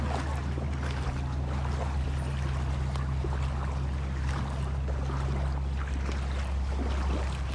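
Shallow seawater sloshing and splashing in irregular bursts as someone wades through it, over a steady low hum.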